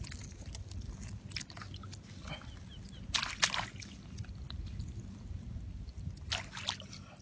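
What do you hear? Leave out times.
Scattered short clicks and crackles of a mud crab being handled and bound with a strand of grass, over a steady low rumble.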